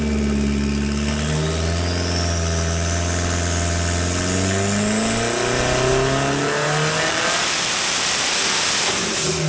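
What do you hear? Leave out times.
Audi 1.8T 20-valve turbocharged four-cylinder engine running under load on a hub dyno.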